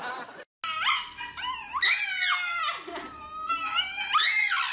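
A Shiba Inu howling and whining while a person holds its front paw. It gives a string of about five drawn-out, wavering calls that rise and fall in pitch.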